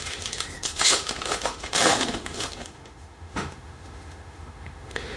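Foil trading-card booster pack crinkling and tearing as it is ripped open by hand, in several loud crackling bursts over the first three seconds. After that come quieter rustles of the cards being handled, with one small click.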